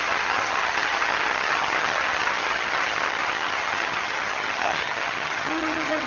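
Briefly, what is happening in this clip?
A slow clap from one audience member.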